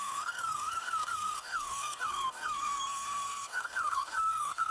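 Angle grinder grinding off sheet-metal lips on a car's firewall: a loud, high whine that sags in pitch again and again as the disc is pressed into the steel, then recovers.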